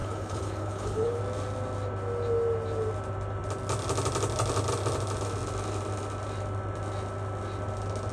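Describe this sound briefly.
Steady electrical hum with a thin high whine over it.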